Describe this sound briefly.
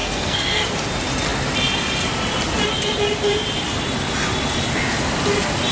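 Steady road-traffic noise with repeated vehicle horn toots and the voices of people talking in the background.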